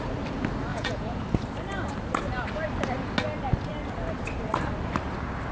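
Tennis balls struck by racquets in a steady exchange: about six sharp, separate hits roughly a second apart as feeds and swing volleys go back and forth, the loudest shortly before the end.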